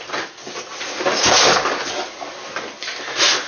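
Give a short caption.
Hard plastic housing parts of a pressure washer being handled: a few short scraping rustles.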